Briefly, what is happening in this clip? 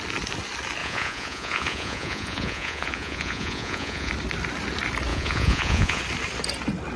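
Riding noise from a bicycle rolling along a paved path: a steady rushing noise with scattered light clicks.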